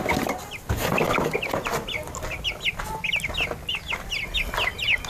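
Chickens peeping: a rapid string of short, high, falling chirps, with a few knocks and rustles in the first two seconds.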